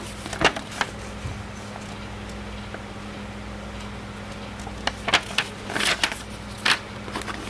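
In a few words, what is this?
packaging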